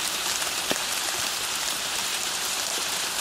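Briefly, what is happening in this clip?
Steady rain falling, an even hiss with single drops tapping a little louder now and then.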